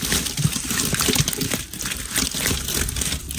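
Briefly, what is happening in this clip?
Hand food-preparation sounds.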